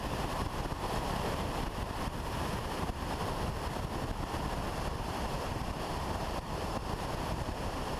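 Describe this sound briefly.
Wind rushing over a helmet-mounted camera's microphone on a Honda Varadero motorcycle riding at road speed, with the bike's running noise underneath.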